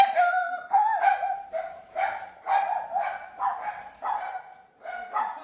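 A dog barking repeatedly, about two barks a second, in a steady run that starts suddenly just after the start.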